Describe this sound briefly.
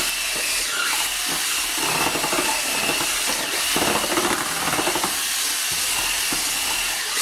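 Cordless drill running steadily with a paint-mixer paddle churning joint compound in a plastic bucket: a constant high motor whine over a wash of noise from the stirred mud.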